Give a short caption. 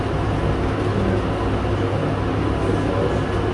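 Steady low hum of ventilation with an even hiss over it: the constant background noise of the room.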